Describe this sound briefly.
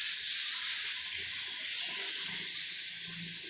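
Compressed-air blow gun hissing steadily as it blows dust and dirt off a scooter engine.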